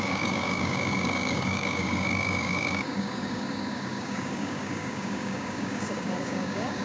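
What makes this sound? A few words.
blender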